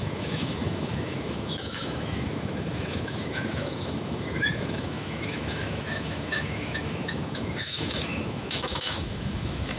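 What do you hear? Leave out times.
Tailoring scissors cutting cloth: irregular, crisp snips with short pauses between them.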